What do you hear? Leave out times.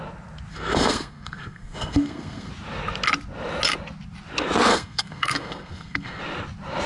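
A trapping tool chopping and scraping in wet, muddy soil as a trap bed is dug out: irregular crunches and scrapes with about half a dozen louder knocks spread through.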